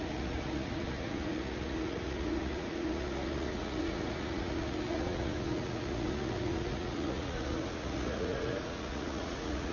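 CNC Swiss-type lathe running, a steady mechanical hum and whir with a steady droning tone. A lower hum in it stops about nine seconds in.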